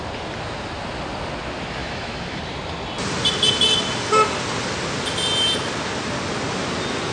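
Steady hiss of heavy rain falling on a flooded city road, with traffic passing. From about two and a half seconds in, vehicle horns give a few short, high-pitched toots, the last near six seconds.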